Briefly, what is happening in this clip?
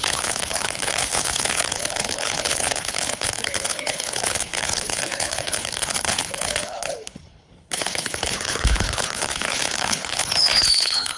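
Ground fountain firework spraying sparks, a dense rapid crackling over a hiss.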